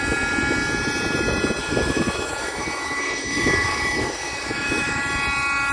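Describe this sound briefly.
Radio-controlled model helicopter hovering: a steady high whine from its rotor drive made of several even tones, holding nearly the same pitch with only small shifts.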